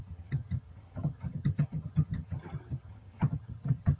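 Computer keyboard keys clicking in quick, uneven runs of typing, with brief pauses about a second in and around three seconds.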